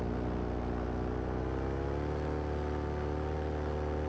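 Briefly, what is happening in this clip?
Small aircraft motor in flight: a rough rush of engine and wind.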